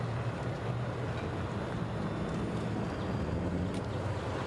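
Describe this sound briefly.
Bass boat's outboard motor running in gear as the boat is driven up onto its trailer.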